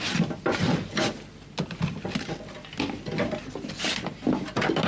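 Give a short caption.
Wooden floorboards and slats being pried up and handled: irregular knocks, clatters and scrapes of wood on wood.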